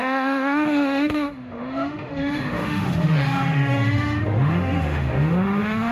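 Autocross car engines revving hard, the pitch climbing at the start and holding high with a brief drop about one and a half seconds in, then falling away and climbing again twice as the cars accelerate through the course.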